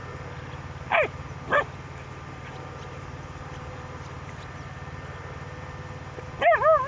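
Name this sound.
dog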